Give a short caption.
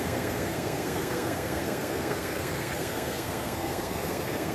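Shallow rocky stream rushing over stones and small rapids, a steady loud wash of water.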